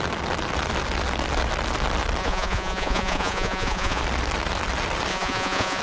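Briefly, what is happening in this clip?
Heavy monsoon rain falling steadily, a dense, even hiss of rain on grass and ground.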